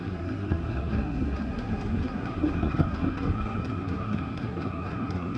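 Chinese-made diesel air heater running: a steady low rumble of the combustion chamber and blower, with a thin fan whine over it, as it blows hot air out of its outlet.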